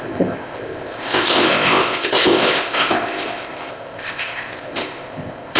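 Clatter and scraping of bar utensils and glassware being handled on a bar counter, loudest about one and a half to two and a half seconds in, then a few lighter knocks.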